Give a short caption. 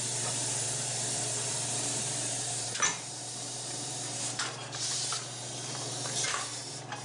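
Clinks and clatter of tools and parts during reassembly of the front hub and brakes.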